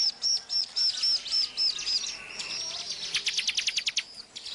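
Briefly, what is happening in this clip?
Bar-winged prinias (ciblek) chattering noisily: a dense run of high, repeated chirps broken by fast rattling trills. This is the agitated 'ribut' ciblek call used as a lure to draw wild ciblek in.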